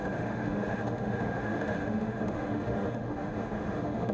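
Small bench lathe running steadily, its motor and belt drive humming, while the cutting tool turns down a spinning acrylic blank.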